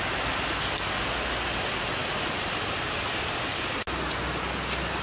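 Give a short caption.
Steady rushing outdoor ambient noise.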